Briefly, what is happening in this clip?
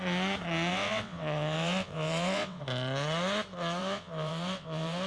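Nissan 200SX (S15 Silvia) doing donuts and drifting.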